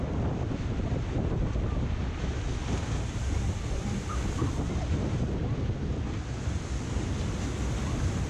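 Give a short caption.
Churning, rushing water of a whitewater ride channel around the boat, steady throughout, with wind buffeting the microphone.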